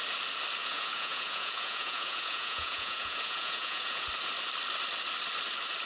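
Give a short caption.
Mountain stream rushing over rocks in a steady wash of water.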